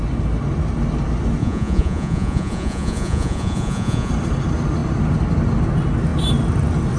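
A moving car's road and engine noise heard from inside the cabin: a steady low rumble with no distinct events.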